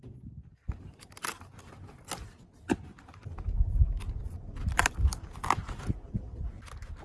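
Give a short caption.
Crisp cabbage leaves crackling, squeaking and rustling as hands grip and handle a cabbage head, with many sharp clicks and a few dull handling thumps.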